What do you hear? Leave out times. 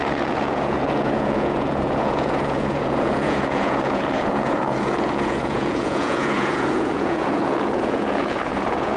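Airbus Helicopters H125, a single-turbine helicopter, running close by as it arrives on the helipad, with rotors turning. It makes a steady low drone with constant hum tones under a rushing turbine and rotor noise.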